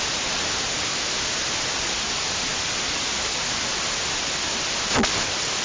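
Loud, steady static hiss filling the whole sound, with a single brief click and short falling chirp about four and a half seconds in.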